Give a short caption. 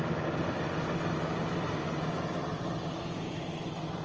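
Bimo rice combine harvester running steadily while harvesting, its engine and threshing machinery a continuous drone with a low hum, fading gradually.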